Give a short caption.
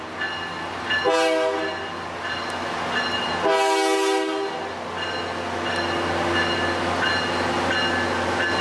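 Brookville BL20GHM diesel locomotive sounding its multi-chime air horn in four blasts, long, long, short, long: the standard grade-crossing signal.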